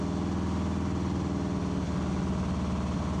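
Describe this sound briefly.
Volkswagen air-cooled flat-four engine of a Kadron dune buggy running loud.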